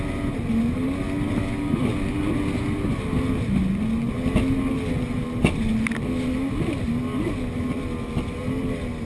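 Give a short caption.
Jet ski engine running at speed on open water. Its pitch climbs, holds and drops several times as the throttle is opened and eased off, over a steady rush of wind and water spray.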